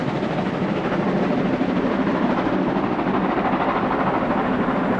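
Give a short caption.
Class 01 steam locomotive 01 2066 working hard up a steep grade, just out of sight, its exhaust merged into a steady, loud rumble with no clear beat.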